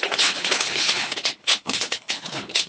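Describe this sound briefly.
Metal tongs shifting hot coals into a clay stove, with a wood fire crackling: faint, irregular clicks and scrapes.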